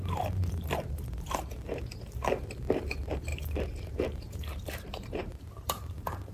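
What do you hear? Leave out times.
A person biting and chewing a white food close to the microphone, with many quick, irregular crunches.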